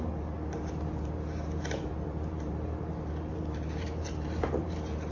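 A few scattered light clicks and rustles of plastic broom parts being handled, over a steady low hum.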